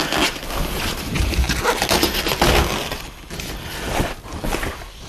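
Foam packing wrap rustling and crinkling as it is pulled off a large car spoiler by hand, with irregular handling knocks. The loudest is a sharp knock a little under two and a half seconds in.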